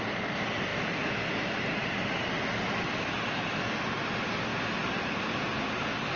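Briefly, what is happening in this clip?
Cabin noise of a high-wing light propeller aircraft in a steep descent to land: the engine, propeller and rushing air make a loud, steady drone.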